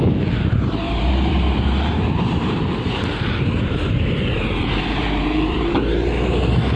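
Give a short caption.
Steady running noise of a vehicle moving along a dirt mine road.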